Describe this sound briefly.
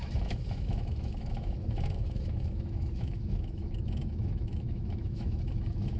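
Car driving along a rough dirt road, heard from inside the cabin: a steady low engine and road rumble with scattered small knocks and rattles.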